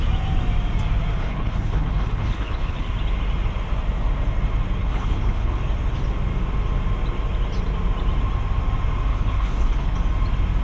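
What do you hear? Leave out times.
Diesel-hauled Indian Pacific train running.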